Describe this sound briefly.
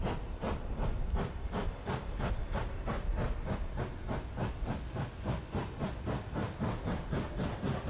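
LMS Ivatt Class 2 2-6-2 tank engine working a train.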